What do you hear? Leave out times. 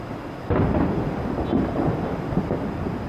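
Distant aerial firework shells bursting: about five sharp booms, each trailing off in a rumble, over a continuous low rumble from the display.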